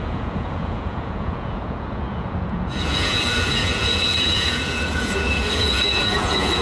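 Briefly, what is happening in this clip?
DART light rail trains running through a track junction.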